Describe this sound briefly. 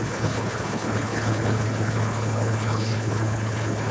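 Steady drone of a small propeller plane in level flight, heard inside the cabin: a constant low engine and propeller hum over an even rush of air.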